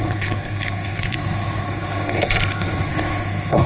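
Eggshell tapped twice sharply against the rim of a glass bowl near the end to crack it, after a few faint light clicks.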